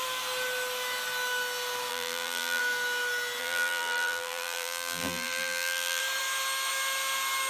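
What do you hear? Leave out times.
Handheld trim router running with a steady high whine, its pitch sagging and recovering slightly as the roman ogee bit cuts a profile along the edges of hardwood boards.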